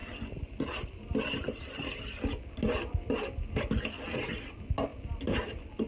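A spoon stirring thick chili of ground beef and beans in a crock pot, with wet squelching and uneven knocks of the spoon against the pot, about two a second. The loudest two knocks come a little after four and a half seconds in.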